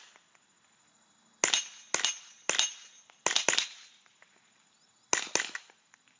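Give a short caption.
Suppressed Ruger 10/22 with a 4.5-inch barrel and CAC-22 suppressor firing .22 LR semi-auto.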